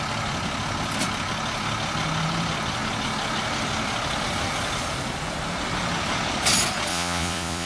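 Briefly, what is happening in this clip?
Road traffic: vehicles passing one after another, each swelling and fading, over a steady low engine hum.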